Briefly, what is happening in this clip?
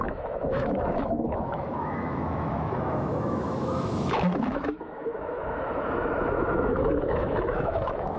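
Water sloshing and gurgling around an action camera at the waterline, mostly muffled as the camera sits under the surface.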